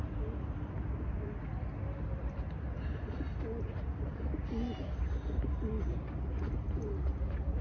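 Pigeons cooing, a few short low calls in the middle, with some fainter higher bird chirps over a steady low rumble.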